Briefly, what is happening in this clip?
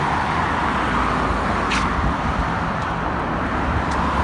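Road traffic on a city street: cars driving past with a steady mix of tyre and engine noise.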